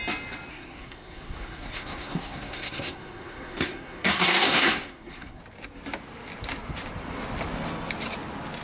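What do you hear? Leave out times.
A foil-wrapped baked potato being cut and opened in a paper food tray on a stainless steel counter: aluminium foil crinkling and paper rustling, with scattered clinks of metal.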